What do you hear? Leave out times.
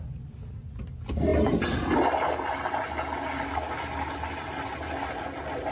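Commercial tankless (flush-valve) toilet flushing.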